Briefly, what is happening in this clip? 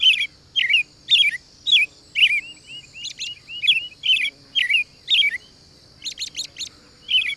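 Wild songbirds chirping and calling in quick, busy series, with two short, rapid trills of evenly spaced notes, over a faint steady high hiss.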